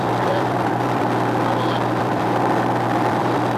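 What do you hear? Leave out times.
Light single-engine propeller aircraft's piston engine and propeller droning steadily, heard from inside the cockpit.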